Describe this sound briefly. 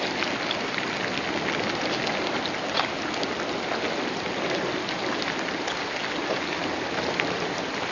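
Steady light rain falling.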